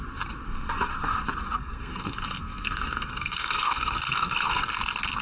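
A Transformers TCG booster pack's wrapper being handled and torn at. It is faint rustling at first, then louder crinkling and tearing from about two-thirds of the way in, as the wrapper proves tricky to open.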